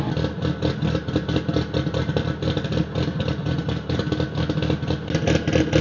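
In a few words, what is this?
car engine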